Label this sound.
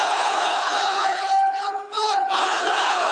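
crowd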